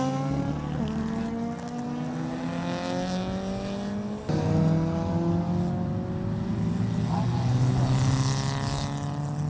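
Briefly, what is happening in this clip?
Cars lapping a race circuit, their engines revving up and down through the gears as they drive past, in a string of short clips joined by abrupt cuts.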